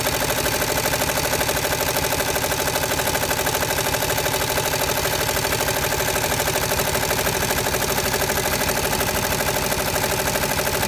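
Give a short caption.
Multi-needle embroidery machine stitching a monogram into a quilted duffle bag.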